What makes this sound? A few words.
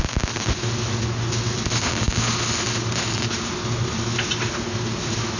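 MIG welder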